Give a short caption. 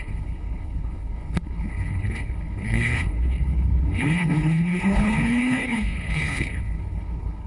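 Drag race car's engine idling with a steady low rumble.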